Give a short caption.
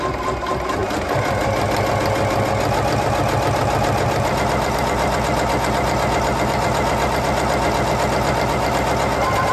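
Computerized sewing machine with a walking foot fitted, stitching a seam: a couple of clicks.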